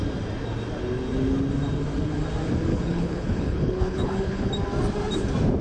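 Mumbai suburban electric local train pulling out of a station, heard from its open doorway: the coach rumbling and rattling over the track, with a motor whine slowly rising in pitch as the train gathers speed.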